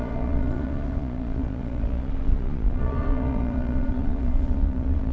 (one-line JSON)
{"date": "2019-07-04 12:00:00", "description": "A short experience of the interior ambience of the cathedral while the Bourdon Bell strikes the noon hour.", "latitude": "52.19", "longitude": "-2.22", "altitude": "27", "timezone": "Europe/London"}